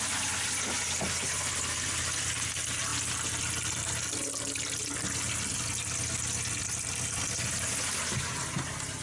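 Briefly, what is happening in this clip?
A motorhome's water pump runs with a steady hum while water rushes through the pipes.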